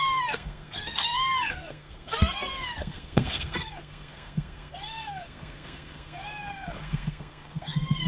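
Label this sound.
kitten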